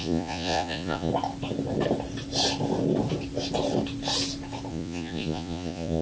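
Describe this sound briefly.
French bulldog eating raw liver from a stainless steel bowl: faint, irregular chewing and mouth noises with small clicks, over a steady low hum.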